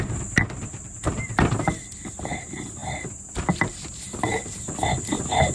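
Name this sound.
grinding stone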